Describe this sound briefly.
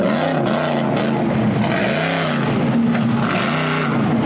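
Pickup truck engines revving up and down while driving through deep water, with water splashing and surging.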